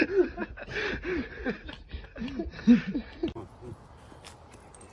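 A person laughing hard in short bursts that rise and fall in pitch, breaking off about three and a half seconds in. After that only faint background noise with a few light clicks.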